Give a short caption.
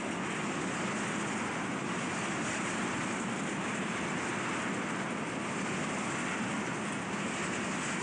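Freight train of tank cars rolling past close by, very fast and loud: a steady noise of steel wheels on the rails and rushing air.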